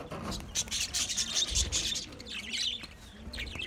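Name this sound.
budgerigar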